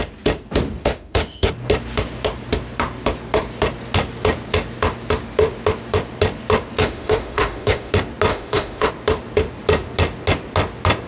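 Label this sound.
meat mallet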